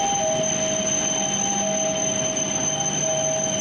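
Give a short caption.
Hokuriku Shinkansen high-speed train rolling slowly into the platform to stop: a steady rush of running noise with high whines and on-and-off mid-pitched whining tones.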